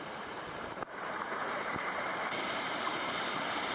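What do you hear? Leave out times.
A small mountain headwater stream rushing over rocks and a little cascade, a steady water noise.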